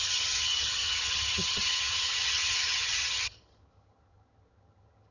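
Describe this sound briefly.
Electric hair clippers buzzing steadily as they are run over a small monkey's head.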